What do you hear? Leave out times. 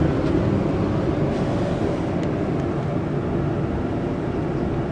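Steady low rumble of a school bus's engine and city traffic, heard from inside the bus.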